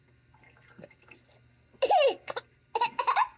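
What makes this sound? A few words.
baby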